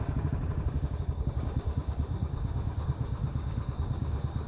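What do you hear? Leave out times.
Motorcycle engine running while riding, a loud steady low drone.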